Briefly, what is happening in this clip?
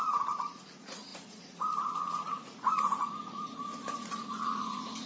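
Caged zebra doves cooing, several birds calling back and forth in short repeated phrases that overlap one another.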